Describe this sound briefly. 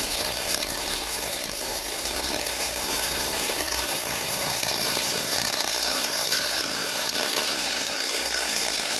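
Automatic longitudinal butt-seam welder running a wire-fed (MIG) arc along a steel-plate seam: a steady frying hiss of the welding arc.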